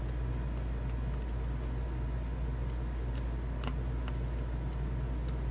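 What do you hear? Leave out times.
Small, irregular clicks and ticks of a precision screwdriver and tiny laptop screws being worked out of a MacBook Pro's antenna bracket, over a steady low hum.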